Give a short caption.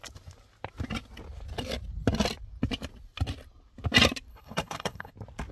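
A short-handled metal shovel digging into stony soil in a narrow hole: a run of sharp scrapes and clinks as the blade strikes stones and scoops out earth, coming in two busy spells.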